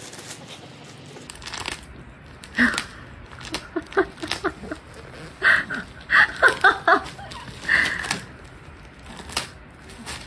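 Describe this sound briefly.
A bichon dog chewing and pawing at a plastic bag.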